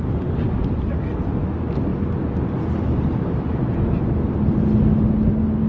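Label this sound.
wind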